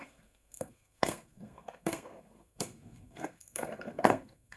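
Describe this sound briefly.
Hand tools and hardware handled on a workbench as a bolted wooden pivot is taken apart: scattered clicks, knocks and metal clinks of a wrench, nut and washers against the bench and wooden parts.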